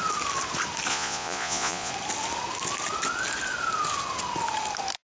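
A single siren tone wailing slowly up and down, about one rise and fall every three and a half seconds, with scattered light clicks over it. It cuts off suddenly near the end.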